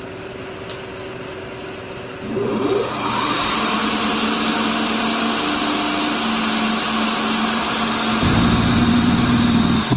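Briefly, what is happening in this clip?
Cincinnati tool and cutter grinder running with a steady hum.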